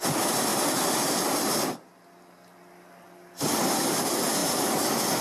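Hot-air balloon's propane burner firing twice, each blast a loud, steady hiss of about two seconds, with a pause of a little under two seconds between them.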